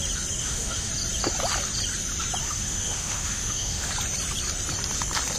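Steady high-pitched chirring of night insects, with faint scattered clicks and small rustles of handling close by.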